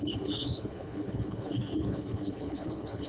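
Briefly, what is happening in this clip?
Small birds chirping outdoors in quick runs of repeated high notes, over a steady low rumble.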